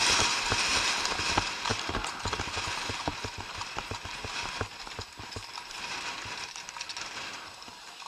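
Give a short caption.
Horses' hooves striking a gravel track in a quick, uneven run of crunching beats.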